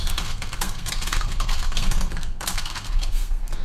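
Fast typing on a computer keyboard: many quick keystrokes in runs, typing out a street address, over a low steady hum.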